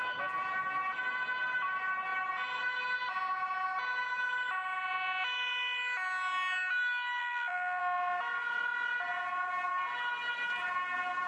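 Dutch ambulance's two-tone siren, alternating between a high and a low note about every two-thirds of a second as the ambulance approaches and passes. The pitch drops about seven seconds in as it goes by.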